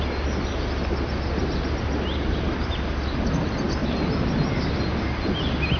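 Thunderstorm ambience: a steady low rumble of wind and distant thunder, with a few short, high bird chirps scattered through it.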